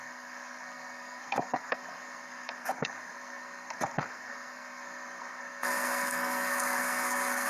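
Computer mouse clicking about six times, singly and in quick pairs, over a low steady electrical hum. A steady hiss comes in for about two seconds near the end.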